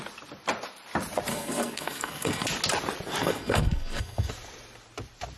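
Jeep Wrangler door being opened by its outside handle with a sharp latch click, then scattered knocks and rustling while someone climbs into the seat. The door shuts with a loud thump about four seconds in.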